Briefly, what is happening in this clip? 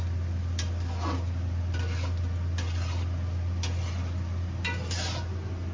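Chicken curry being stirred in a large aluminium cooking pot.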